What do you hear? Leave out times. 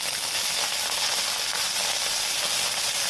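Minced beef sizzling as it fries in hot clarified butter in a nonstick pan, stirred and pushed around with a wooden spoon.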